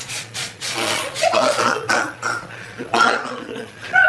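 An aerosol can of temporary hair colour working in quick even strokes, about four a second, for the first second or so. Then a young man coughs in three short fits, choking on the spray.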